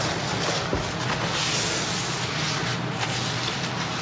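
Close-up chewing of fried chicken with soft mouth sounds, and rustling from handling food and a sauce packet, with a sharp click about a second in.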